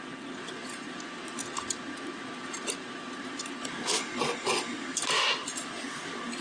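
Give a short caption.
Small scattered clicks and taps from soldering a connector onto a circuit board and handling it, over a faint steady hum.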